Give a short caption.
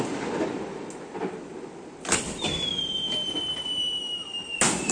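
Fireworks display: a rapid string of bursting shells and crackling.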